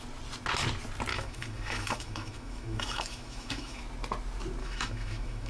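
Paper cards being handled and laid down on a table: light rustles, slides and small taps of card, the sharpest just under a second in.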